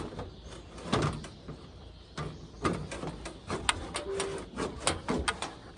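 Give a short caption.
Irregular knocks, clicks and rustles of hands handling things inside a plastic RV utility hatch set into a camper wall.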